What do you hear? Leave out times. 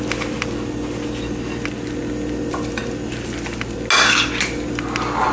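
Cutlery and small dishes clinking against ceramic bowls. First come a few sharp clinks.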